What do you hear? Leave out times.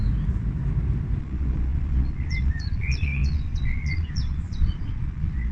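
Wild songbirds singing.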